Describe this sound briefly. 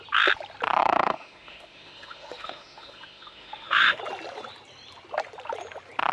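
Animal calls: about a dozen short, loud calls at irregular intervals, over a fainter background of similar calls.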